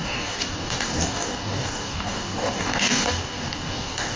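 Light plastic clicks and taps as Blu-ray discs are unclipped from the hubs of a plastic disc case, with a louder cluster of clicks about three seconds in, over a steady hiss.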